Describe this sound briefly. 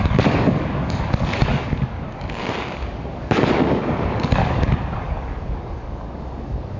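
Aerial fireworks display.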